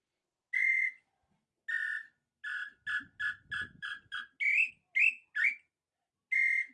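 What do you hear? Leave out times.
A hand-held tinamou call (pio) blown to imitate the inhambu pé-roxo (Tataupa tinamou).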